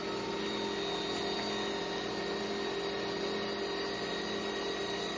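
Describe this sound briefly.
A pair of WindyNation 8-inch 12-volt electric linear actuators running with a steady motor whine as they slowly push a jet boat's engine hatch open.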